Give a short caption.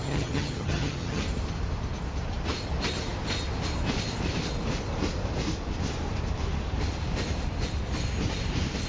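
Freight cars of a Union Pacific manifest train (tank cars, covered hoppers and boxcars) rolling past with a steady heavy rumble and continual clacking of steel wheels on the rails.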